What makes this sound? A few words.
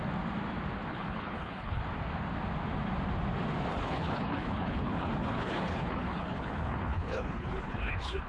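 liquid pouring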